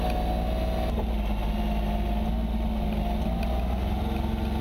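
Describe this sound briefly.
Massey Ferguson 1020 tractor's diesel engine running steadily, heard up close from the driver's seat.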